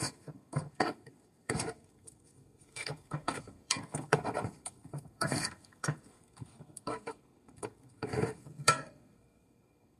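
Metal spoon stirring cooking berries in a non-stick saucepan, clinking and scraping against the pan in irregular strokes, stopping near the end.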